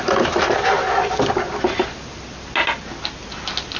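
Game dice being handled and set down on a wooden tabletop: a run of light clicks and rattles over the first two seconds, then a single sharp click a little before three seconds in.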